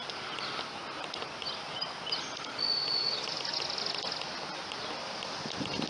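Footsteps on asphalt, heard as irregular sharp clicks, with high chirps and a short buzzy trill from small birds about halfway through.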